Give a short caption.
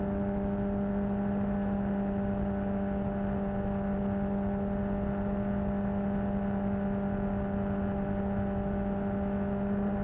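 Suzuki GSX-R750's inline-four engine running at a steady cruising pace, its pitch holding nearly constant, under a constant rush of wind and road noise.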